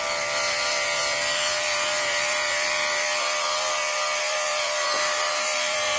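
Cordless dog grooming clipper, fitted with a 40 blade under a 1/8-inch comb, buzzing steadily as it is run over a dog's belly for a sanitary trim.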